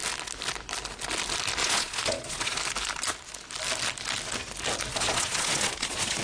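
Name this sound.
plastic bag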